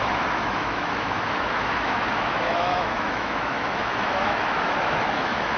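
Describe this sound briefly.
Road traffic passing.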